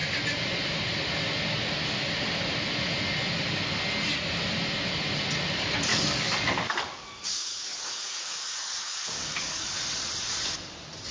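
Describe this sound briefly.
Automated window-frame production machinery with pneumatic cylinders running, heard as a steady loud hiss.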